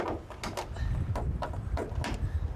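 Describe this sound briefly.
Irregular sharp clicks and taps of a screwdriver working the screws of a small access panel on an engine nacelle, metal tool on metal fasteners, over a low rumble.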